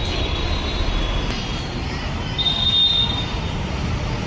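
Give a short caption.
Outdoor urban ambience.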